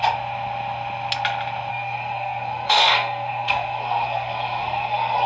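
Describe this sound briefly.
Sound decoder of a PIKO H0 model of a DB class 140 electric locomotive playing its engine sound at standstill.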